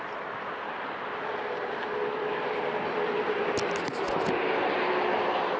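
Steady rush of wind and city traffic picked up by an action camera on a moving bicycle, with a humming tone from a passing vehicle from about one and a half seconds in. A quick run of sharp clicks comes about four seconds in.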